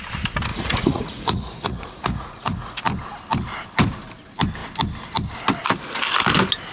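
Steel hammer striking a pry bar set into a rotted wood fascia board, a steady run of sharp blows about two or three a second, driving the bar in to work the fascia loose.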